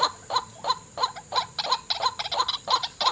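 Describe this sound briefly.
White-breasted waterhens calling.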